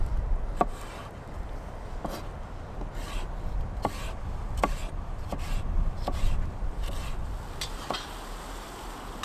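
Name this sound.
frying meat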